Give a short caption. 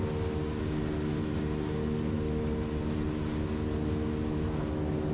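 Jet boat engine running steadily under way, a continuous loud drone with the rush of water.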